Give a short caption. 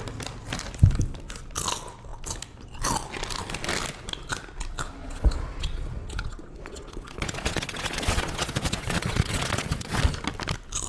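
Close-miked crunching and chewing of crisp Balaji chips.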